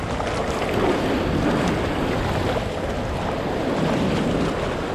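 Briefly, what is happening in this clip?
Whitewater foaming and rushing around a GoPro held at water level on a surfboard, with water and wind buffeting the camera's microphone in a steady churning noise.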